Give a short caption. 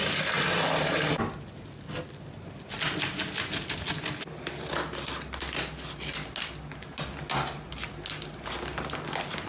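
Water boiling in a pot.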